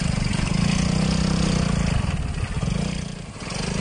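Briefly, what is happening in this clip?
Motorcycle engine running at low speed on a rough dirt track, the throttle rising and easing off.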